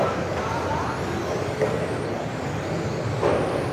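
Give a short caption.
Several electric RC racing cars running laps together, their motors whining in high tones that rise and fall as they speed up and slow down, echoing in the hall.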